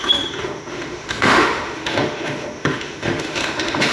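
Clicks and knocks of a hand tool and wires being worked at an electrical breaker panel, with one sharper knock about one and a half seconds in.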